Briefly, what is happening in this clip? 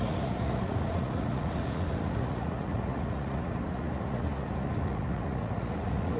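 Steady road and engine noise inside a moving car's cabin.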